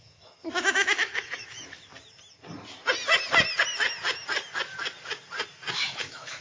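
Women laughing in high-pitched, rapid giggles, in two bouts: one starting about a second in, and a louder, longer one from about three seconds in.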